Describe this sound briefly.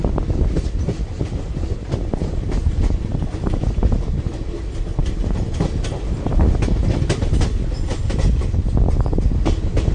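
Passenger express train coach running at speed, with a steady low rumble and irregular clattering and clicking of the wheels on the track.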